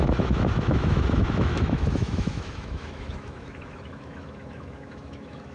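LG window air conditioner's fan blowing air across the microphone in a rushing, buffeting noise that falls away about two and a half seconds in, leaving a steady low hum.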